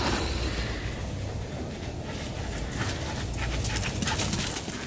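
A dog panting.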